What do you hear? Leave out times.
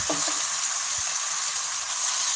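Oil sizzling in a hot pan of fried onions and spices as raw chicken pieces are put in by hand.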